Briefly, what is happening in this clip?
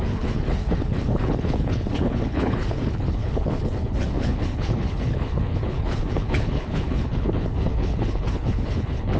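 Steady low rumble of wind and a small boat at sea, with a fast, even clicking running through it.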